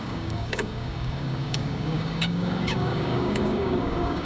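A motor vehicle's engine running close by, its hum swelling through the middle, with several light clicks and taps.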